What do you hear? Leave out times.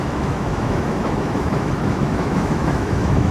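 Class 350 Siemens Desiro electric multiple unit pulling out of the station.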